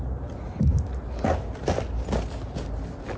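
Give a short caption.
A few irregular knocks and crunches over a steady low rumble.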